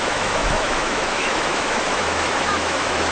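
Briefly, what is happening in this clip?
Small river rushing steadily over shallow rapids.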